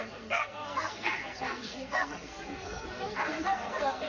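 Dogs barking, about half a dozen sharp barks spread over a few seconds, over people chatting.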